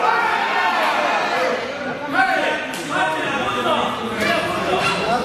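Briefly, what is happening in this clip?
Several people talking and calling out at once in a large, echoing hall: overlapping voices with no single clear speaker.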